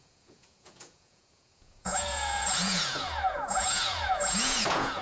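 Freewing 70 mm electric ducted fan on 4S cells starting up about two seconds in. Its whine rises and falls several times with the throttle. Mixed in is the noise of a nearby model jet being blown against the wall by the fan's blast.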